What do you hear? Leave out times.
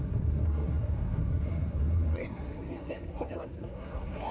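Steady low rumble of a moving city transit vehicle heard from inside its cabin, with faint voices.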